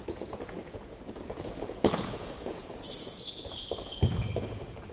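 Futsal players' running footsteps and shoe squeaks on an indoor sports court, with two sharp ball strikes, one about two seconds in and one a little after four seconds, ringing in a large hall.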